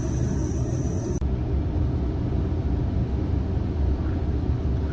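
Steady low background rumble with no clear source. About a second in it dips briefly and the thin high hiss above it drops away, as at an edit; after that only the low rumble remains.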